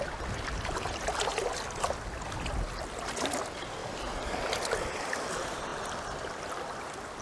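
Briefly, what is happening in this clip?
Water sloshing and lapping close by.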